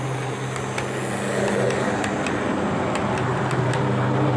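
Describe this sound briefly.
OO gauge Oxford Rail GER N7 model tank locomotive and its coaches running on a model railway: the electric motor gives a steady whirring hum and the wheels click and rattle over the track, growing louder as the train comes closer.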